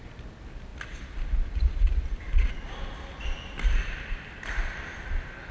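A badminton rally: sharp racket strikes on the shuttlecock, the loudest about two seconds in, with heavy footsteps thudding and shoes squeaking on the court floor.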